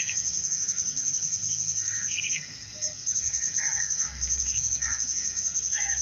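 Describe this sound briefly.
A steady, high-pitched insect trill, broken now and then by short gaps, with many short bird chirps and calls scattered through it.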